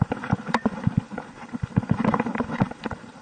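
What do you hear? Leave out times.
Mountain bike riding fast over a rough dirt singletrack: an irregular, dense clatter of knocks and rattles from the chain, frame and suspension as it hits roots and bumps, over the rumble of the tyres on dirt.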